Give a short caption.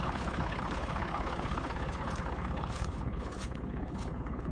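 An engine running steadily at idle, with a fast, even low pulse.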